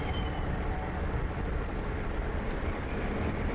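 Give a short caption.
Steady, loud wind rush and engine noise from a moving motorcycle, with road traffic around it.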